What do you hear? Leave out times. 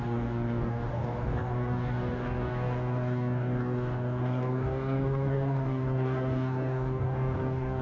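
Homemade gyrocopter's engine and propeller droning steadily in cruising flight, heard loud and close from the open seat.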